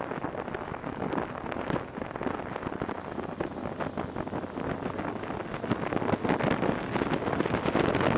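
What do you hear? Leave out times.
Wind rushing and buffeting over a helmet-mounted microphone on a moving motorcycle, with the Yamaha XJ900 Diversion's inline-four engine running underneath.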